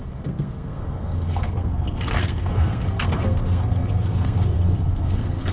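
Dip net swept through the water along a piling, sloshing and splashing most in the middle, over a steady low rumble.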